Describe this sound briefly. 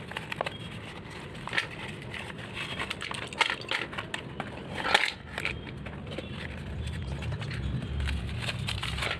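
Paper wrappers of slate pencil packets crinkling and tearing, with slate pencil sticks clattering and clinking into a stainless steel bowl in a long string of sharp clicks and knocks.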